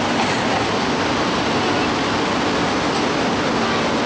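Shinkansen bullet train on the far track of the station: a steady, loud rush of rail and running noise.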